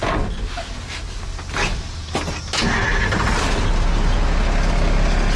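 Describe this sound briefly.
An old flatbed work truck's engine running, heard from inside the cab.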